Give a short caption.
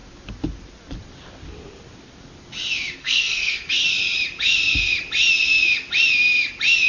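Predator call squealing like distressed prey to lure a fox.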